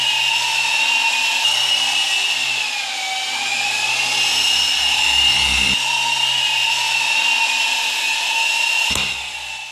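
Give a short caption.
Small electric motors and coaxial rotors of a homemade RC helicopter whining steadily in flight, the pitch sagging briefly a few times.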